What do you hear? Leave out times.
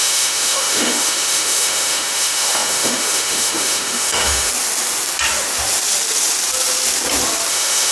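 Vegetables sizzling in hot oil in a frying pan while a wooden spatula stirs them, with a few sharp knocks of the spatula against the pan.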